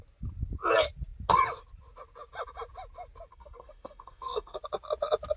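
A man gagging: two loud, short retching heaves about a second in, then a fast run of short voiced pulses, laughter or gurgling through foam in his mouth.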